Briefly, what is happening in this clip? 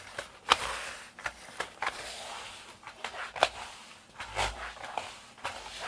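Sticky lint roller rolled back and forth over foam floor mats, crackling and peeling as the adhesive sheet lifts off.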